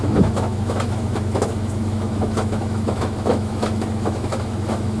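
Raindrops tapping irregularly on a car's roof and glass, heard from inside the cabin over a steady low hum.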